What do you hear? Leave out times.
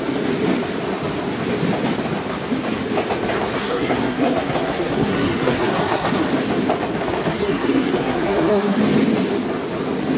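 Freight train rolling past at close range, a steady rumble with the clickety-clack of wheels over the rail joints.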